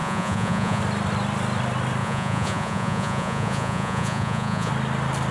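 Vehicle engine running close by: a loud, low, steady throb with a rapid even pulse.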